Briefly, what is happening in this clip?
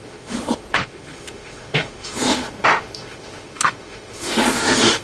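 Jelly shots being sucked and slurped out of shot glasses one after another: short slurps.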